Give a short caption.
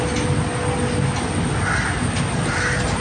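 A bird calling in the background.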